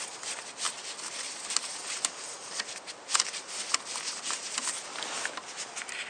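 Ratchet wrench clicking and rasping in irregular short spells as a socket on an extension works loose an ignition coil hold-down bolt.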